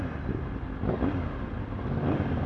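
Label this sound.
motorcycle engine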